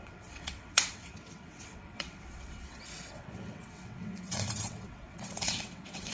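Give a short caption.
Paper handling: a worksheet being shifted and rustling on a table, with a few light clicks and taps.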